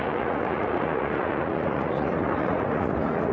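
Fighter jet passing low overhead, its jet engines making a loud, steady rushing noise.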